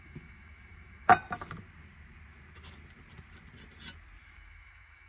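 Aluminium cook pot and lid clinking as they are handled: one sharp clink a little under one and a half seconds in, a few lighter knocks right after it, and one more small knock later on, over a faint steady hiss.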